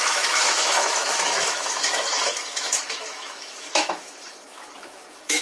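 Water pouring from a glass coffee-pot carafe into a drip coffee maker's reservoir, steady for about two and a half seconds and then trailing off. Then three sharp knocks and clicks as the pot and machine are handled, the loudest about five seconds in.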